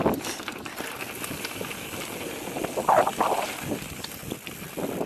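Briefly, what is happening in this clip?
Mountain bike riding down a rocky gravel forest trail: tyres on loose stone and the bike rattling over bumps, with wind noise on the microphone.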